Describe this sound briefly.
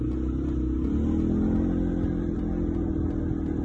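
ATV (quad bike) engine running under the rider while it drives along a dirt trail.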